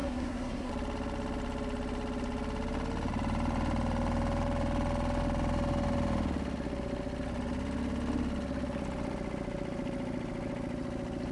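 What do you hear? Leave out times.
Suzuki DF 2.5 four-stroke single-cylinder outboard motor running steadily, pushing an inflatable dinghy.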